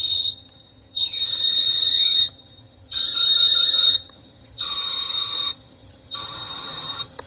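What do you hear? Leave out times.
CNC lathe rough turning a metal bar in a G71 canned cycle.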